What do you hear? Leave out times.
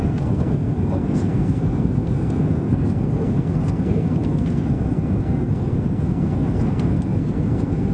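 Steady low rumble inside the cabin of a Boeing 737-800 on landing approach with flaps extended: airflow and its CFM56 engines, even in level throughout.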